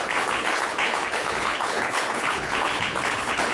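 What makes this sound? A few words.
applause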